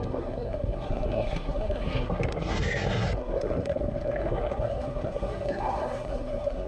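Muffled underwater churning and splashing of swimmers thrashing in a pool, under a steady humming tone. A brief hiss comes about two and a half seconds in.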